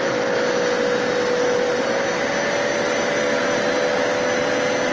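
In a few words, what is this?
carpet cleaner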